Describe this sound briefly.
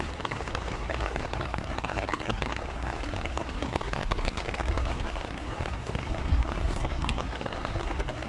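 Steady rain falling, an even, dense patter of drops that holds throughout.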